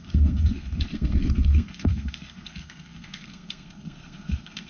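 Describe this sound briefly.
Irregular clicks, knocks and low thumps of a plastic toy train and its track being handled by hand.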